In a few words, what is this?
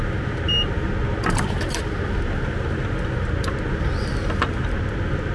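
handling clicks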